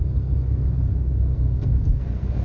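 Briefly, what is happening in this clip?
A car's engine and road noise heard from inside the cabin while driving.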